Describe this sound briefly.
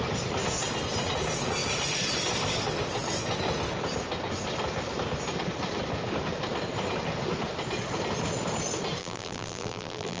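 JR Freight container train, an EF210 electric locomotive hauling a long string of container flat wagons, passing close by at speed.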